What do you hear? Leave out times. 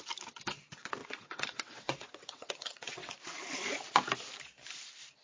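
Cardboard blaster box being opened by hand: packing tape cut and torn, and the cardboard flaps and taped insert rustling, crinkling and clicking in irregular bursts, with a few short pauses.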